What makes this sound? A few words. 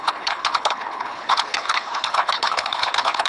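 clicks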